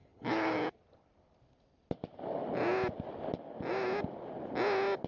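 A duck call blown close by: two loud quacks, a pause broken by a sharp click, then three more quacks over a rustling noise.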